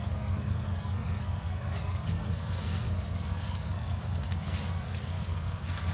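Steady high-pitched insect drone over a low, steady rumble.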